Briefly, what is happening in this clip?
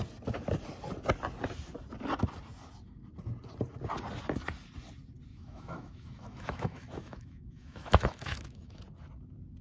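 Cardboard box and paper booklet being handled: irregular rustling and scraping, with a few sharp clicks and taps of cardboard.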